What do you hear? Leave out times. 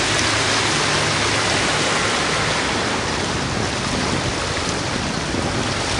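Motor yacht running at speed: a steady rush of water from the hull and churning wake, with a low engine drone underneath.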